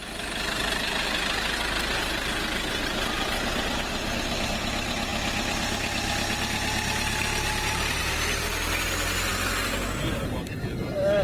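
Pickup trucks, a Toyota and a Mazda among them, driving past in convoy: a steady rumble of engines and tyres on the road. Near the end this gives way to a man's voice.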